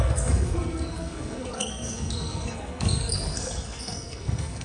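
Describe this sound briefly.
Basketball game sounds in an echoing gym: a basketball bouncing on the hardwood floor, sneakers squeaking and players shouting.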